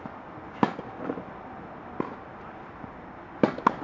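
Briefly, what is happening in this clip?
Tennis rally.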